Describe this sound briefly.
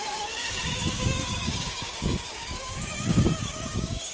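Electric motor and gearbox of a scale RC crawler whining, the pitch wavering up and down with the throttle as it churns through mud.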